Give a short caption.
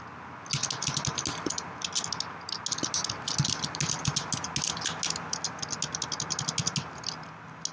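Typing on a computer keyboard.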